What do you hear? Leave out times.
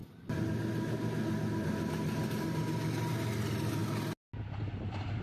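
Pakistan Railways GEU-40 diesel-electric locomotive passing close by, its engine running loud and steady.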